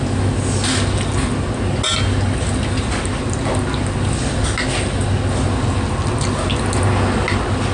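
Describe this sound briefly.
Plastic soup ladle knocking against the pot and bowl as broth is ladled into a ramen bowl: a few sharp clacks.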